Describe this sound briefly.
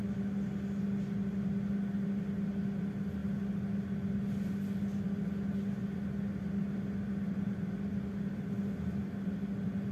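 Interior of a passenger train coach under way: a steady hum with a constant low drone, and a few faint clicks.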